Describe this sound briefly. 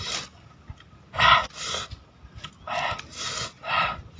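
Breathy panting.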